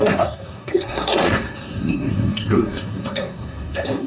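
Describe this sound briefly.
A metal wire strainer and spoon clicking and scraping against a stainless steel frying pan as fried potato pieces are scooped out of the oil and tipped into a dish: irregular light taps with a few louder scrapes.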